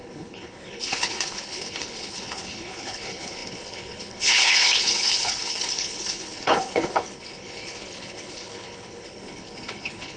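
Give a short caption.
Whole spices frying in hot oil in a nonstick pan.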